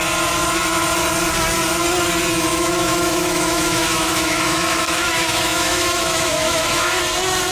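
DJI Mavic Mini drone's propellers buzzing steadily as it hovers, with a brief dip and rise in pitch about six and a half seconds in.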